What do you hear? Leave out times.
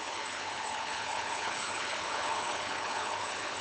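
Bissell CrossWave wet-dry floor cleaner running steadily while washing a rug, its motor and brush roll making a steady whine over a hiss. The whine dips slightly in pitch now and then as the cleaning head moves over the rug.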